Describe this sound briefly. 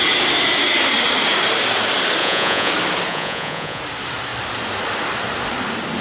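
Airbus A400M Atlas's four turboprop engines and eight-bladed propellers on a landing approach: a steady high whine over a deep drone that builds as the aircraft comes in low. It peaks with falling pitch as it passes overhead.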